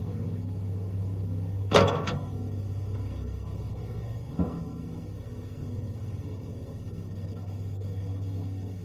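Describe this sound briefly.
Steady low hum inside a passenger lift car.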